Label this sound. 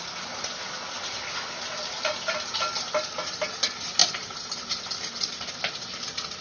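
clicks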